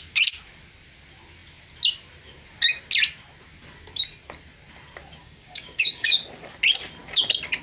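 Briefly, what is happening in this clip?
Fischer's lovebirds calling.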